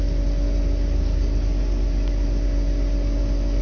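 A steady machine-like hum: a constant low rumble with a level drone over it and no distinct events.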